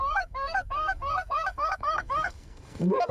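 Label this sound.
goose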